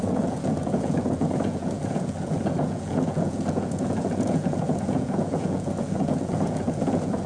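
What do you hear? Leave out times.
Brewing equipment in a brewery, running steadily: a dense, even crackling rush over a low hum that does not change.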